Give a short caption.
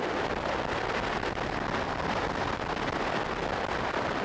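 Go-kart engine running at speed under the driver, heard from a camera mounted on the kart, mixed with wind noise on the microphone.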